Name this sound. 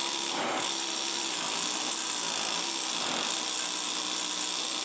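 gas torch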